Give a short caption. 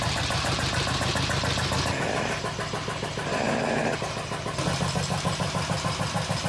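Lister stationary diesel engine just started and running up to speed.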